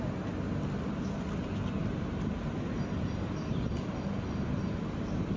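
Steady low rumble of outdoor street and traffic noise, with a few faint sharp clicks.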